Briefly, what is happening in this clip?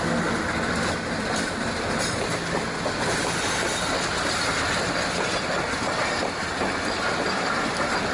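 Pakistan Railways AGE-30 diesel locomotive passing close by.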